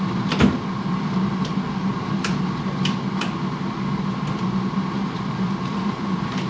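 Steady low mechanical hum of a hotel room's ventilation fan, which stops near the end. A sharp click about half a second in and a few lighter clicks between two and three and a half seconds come from the room door and the key-card slot being worked.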